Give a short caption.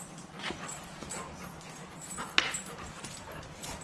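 Black Labrador playing with a hockey stick on a concrete garage floor: scattered clicks and scrapes from its claws and the stick blade on the concrete.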